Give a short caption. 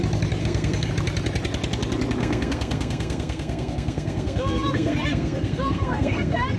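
A small engine running steadily with a fast, even pulse.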